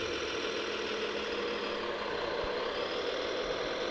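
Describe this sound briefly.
An RC hydraulic excavator's pump gives a steady mechanical whine with one held tone.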